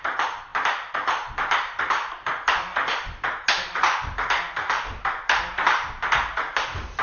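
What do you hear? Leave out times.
Table tennis rally.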